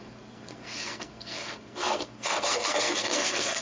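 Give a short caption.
Paintbrush scrubbing oil paint onto textured canvas in a series of short scratchy strokes.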